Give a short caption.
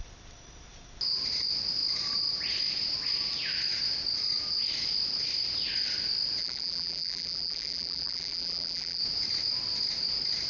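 A dense insect chorus.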